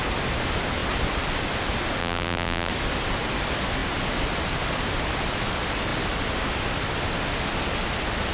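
Steady, even hiss of recording noise with no other clear sound.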